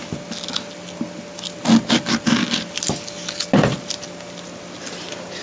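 Small knife scoring raw green figs in a cross: scattered soft cutting and scraping clicks, with a sharp knock a little before four seconds in.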